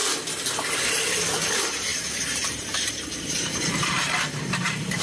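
Corrugated steel roll-up shutter being pulled down, its slats rattling and scraping with metallic clinks. A low engine hum comes in about three and a half seconds in.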